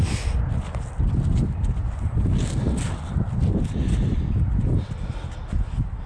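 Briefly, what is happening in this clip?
Footsteps crunching across dry, dormant grass at a steady walking pace, with wind buffeting the microphone underneath.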